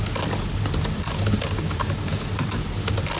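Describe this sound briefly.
A string of faint, irregularly spaced keystrokes on a computer keyboard as a file name is typed, over a low steady hum.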